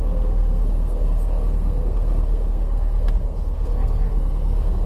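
Light aircraft's engine and propeller running steadily, heard from inside the cabin as the plane rolls along the runway.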